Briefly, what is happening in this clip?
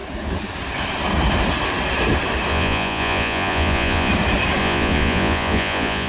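GWR Intercity Express Train passing through at speed.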